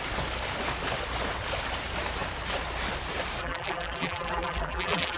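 Steady wash of sea water with wind, an even rushing sound over a low rumble.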